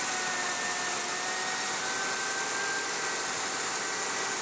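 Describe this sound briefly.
Portable crankshaft grinding machine running on a main journal of a MAN marine diesel crankshaft, grinding the seized journal down to undersize: a steady machine noise with a whine that wavers slightly in pitch.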